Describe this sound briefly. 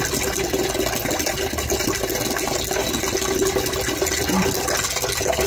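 Hands scrubbing a Rottweiler's soap-lathered wet coat, a dense wet crackling and squishing, over a steady low mechanical hum.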